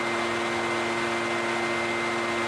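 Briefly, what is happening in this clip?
Echo backpack leaf blower running steadily at constant throttle: a steady rush of air from the fan with a fixed engine drone and a steady high whine.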